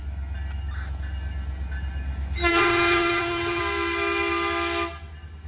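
Caltrain MP36 diesel-electric locomotive approaching with a steady low rumble, then sounding its air horn in one long chord-like blast of about two and a half seconds, starting a little before halfway through.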